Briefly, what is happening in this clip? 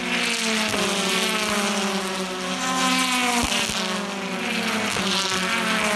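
BTCC touring cars' turbocharged 2.0-litre four-cylinder engines racing past at full throttle, several at once, their pitch climbing again and again as they accelerate and shift up through the gears.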